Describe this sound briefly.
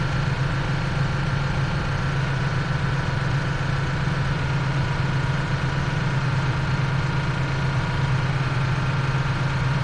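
Towboat's engine running steadily under load while towing a large cabin cruiser, a constant low hum with a few higher steady tones over it.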